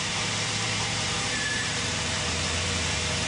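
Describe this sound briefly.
Sawmill saw running steadily and ripping lengthwise through a large teak log, a continuous cutting noise over the hum of the saw's motor.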